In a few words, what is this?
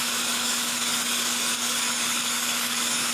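heat gun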